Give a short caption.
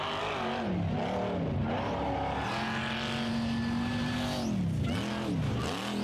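Rock bouncer race buggy's engine revving hard again and again as it climbs a steep dirt hill, the pitch rising and falling with each burst of throttle.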